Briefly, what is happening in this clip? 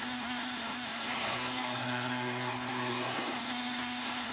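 STIHL backpack leaf blower's engine running steadily at working speed, with the steady rush of air from the blower tube.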